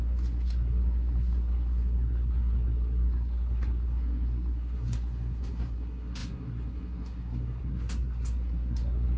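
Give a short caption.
Tokaido Shinkansen train rumbling low and steady inside the passenger car as it slows into the station on arrival.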